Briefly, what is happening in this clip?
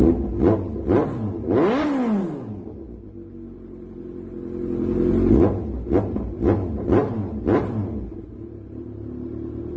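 Kawasaki Z1000's inline-four through an SC Project CR-T titanium exhaust with a 4-1 header, idling steadily and loud.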